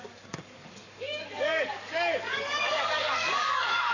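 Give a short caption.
Voices of players and onlookers at an outdoor football ground.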